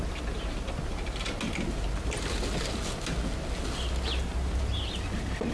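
Scattered clicks and knocks from someone walking with rustling plastic bags and opening a wooden shed door, the loudest knock about five and a half seconds in as the door swings open. A few faint, short bird chirps sound in the background.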